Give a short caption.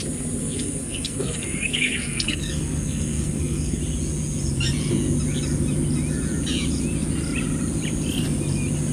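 Wild birds chirping and calling in short, scattered notes over a steady low hum and a high, even hiss.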